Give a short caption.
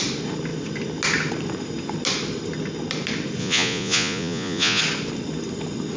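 Utensil clicks and knocks while crystallized honey is dug and scraped out of its container into a pot.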